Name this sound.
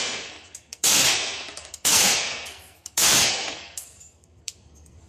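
gunshot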